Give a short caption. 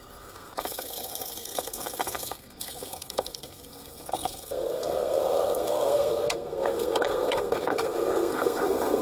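Scattered scrapes and clicks of a hand scraper working loosened paint off an aluminium scooter crankcase cover.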